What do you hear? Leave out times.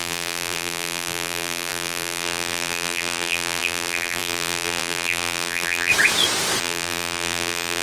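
Steady rush of falling water from a tall waterfall.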